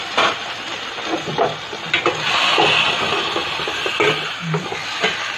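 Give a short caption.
Chicken pieces sizzling steadily in a stainless steel frying pan.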